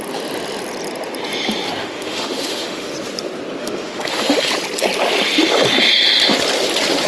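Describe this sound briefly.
River water running steadily.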